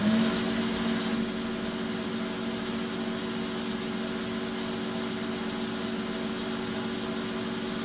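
Small metalworking bench lathe switched on: the motor and spindle spin up within a fraction of a second, then run steadily as a hum made of several steady tones.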